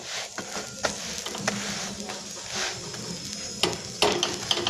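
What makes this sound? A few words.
spatula on griddle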